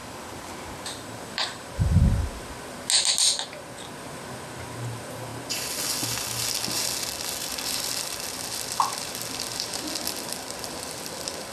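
Pancake batter sizzling in a small hot cast-iron skillet, a steady hiss that starts about halfway through and runs on. Before it, a few light clicks of a spoon against the glass batter bowl.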